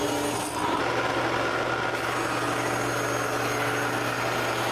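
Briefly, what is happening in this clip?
A few knocks and clatter.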